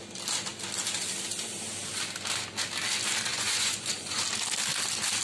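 Parchment paper crinkling and crackling under a wooden rolling pin as dough is rolled out over it on a baking tray, louder in the second half.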